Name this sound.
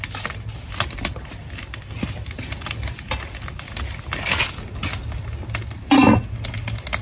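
water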